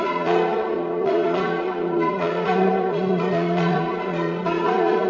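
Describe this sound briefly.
Full peal of four swinging church bells tuned e′, f♯′, a′ and b′ (German h′), two cast in 1692 by Ernst of Lindau and two in 1954 by Bachert of Heilbronn, ringing together. Their strikes overlap in an irregular, tumbling pattern over a steady hum.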